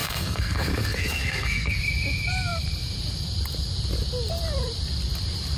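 Forest-floor animal sounds: a few short chirping calls and one longer, slightly falling high call, over a steady high drone, with light rustling and clicks of leaves and twigs.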